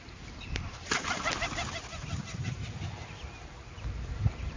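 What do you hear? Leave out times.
Muscovy ducks and a duckling giving short chirping calls.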